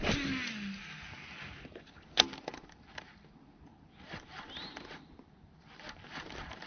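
Baitcasting reel being cranked in short bursts of about a second, three times, while a weightless fluke is worked back through the water. Before that there is a fading rushing noise, and a single sharp click about two and a half seconds in.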